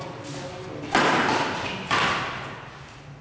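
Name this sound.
badminton racket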